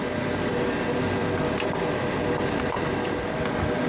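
Steady low room hum with a few faint, sharp clicks from handling the desk phone and its barrel power plug.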